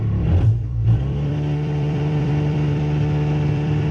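Electric drive motor of a jet ski conversion spinning the drive shaft under a little throttle: a steady motor hum that steps up in pitch about half a second in, then holds.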